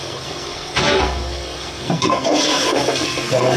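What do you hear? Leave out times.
Mutton pieces sizzling in hot oil in a pan.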